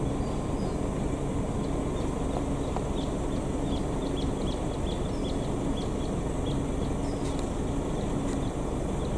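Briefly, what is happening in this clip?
Eucalypt bushland ambience.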